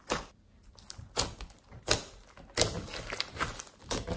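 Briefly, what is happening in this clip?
Slime mixed with foam beads being kneaded, squeezed and stretched by hand: continuous irregular wet squishing and crackling, with louder sharp pops now and then.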